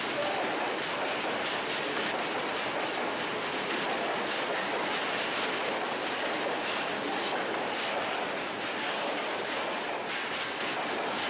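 Long freight train of open coal wagons rolling past at close range, loud and steady, its wheels clattering over the rail joints in a continuous run of clicks.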